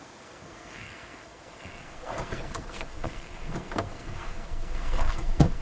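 Small boat on water: irregular knocks and splashes of water against the hull, starting about one and a half seconds in and growing louder, over a low rumble.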